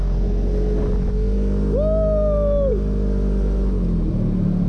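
Polaris RZR 1000 side-by-side's parallel-twin engine running steadily, its note easing down about four seconds in. A single high pitched call or tone, about a second long, cuts across it about two seconds in.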